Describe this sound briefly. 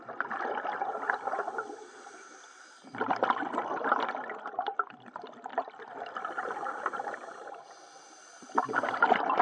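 Scuba diver breathing through a regulator underwater.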